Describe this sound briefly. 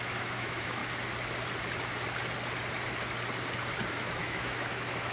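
Steady rush of water pouring out below a dam, an even, unbroken noise with a steady low hum underneath.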